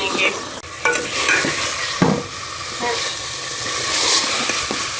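Stirring chongay, onions and beef in masala frying in a pot: steady sizzling with the scrape of the spoon and several knocks of it against the pot, the loudest about two seconds in.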